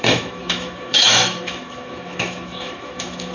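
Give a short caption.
A kitchen knife cutting a log of dough into portions.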